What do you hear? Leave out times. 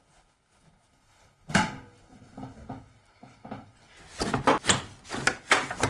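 Household handling sounds.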